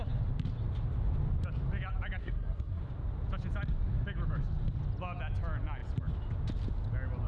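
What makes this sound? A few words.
wind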